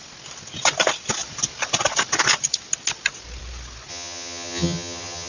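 Plastic felt-tip markers being handled and swapped: a run of small clicks and light clattering, with the sharpest click about three seconds in, then a few soft taps near the end.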